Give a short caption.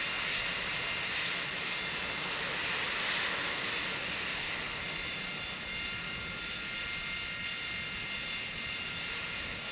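AV-8B Harrier's Pegasus vectored-thrust turbofan running with a steady high whine over a jet rumble as the jet hovers.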